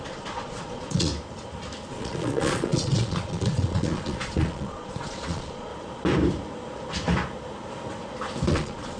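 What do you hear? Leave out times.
Kittens pouncing and scampering after a dangled toy on a floor: light scuffing and rustling of paws, with three sharper thumps.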